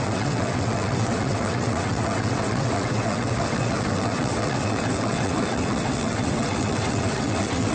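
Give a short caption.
Plastic bag-making machine, a glue patch handle bag machine, running at production speed: a steady, rapid, even mechanical clatter with a hiss as it cuts and stacks printed bags.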